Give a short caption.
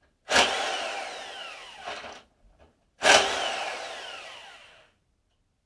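Corded electric impact wrench run in short bursts to remove the four bolts holding the mower's front axle.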